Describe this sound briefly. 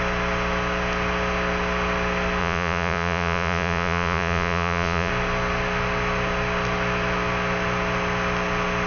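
Steady electrical hum and static hiss with several steady tones at fixed pitches, unchanging throughout.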